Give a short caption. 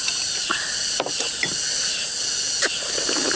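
A steady chorus of insects chirping in fast, even pulses, with occasional small clicks and eating sounds of chopsticks, bowls and chewing.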